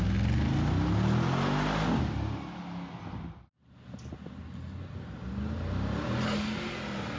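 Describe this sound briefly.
Mercedes-AMG G63's twin-turbo V8 accelerating hard.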